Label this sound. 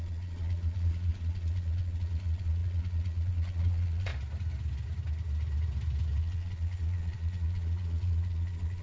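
car engine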